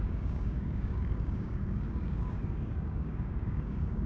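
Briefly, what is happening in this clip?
Steady low rumbling background noise with no distinct events, the kind of outdoor rumble an action-camera microphone picks up.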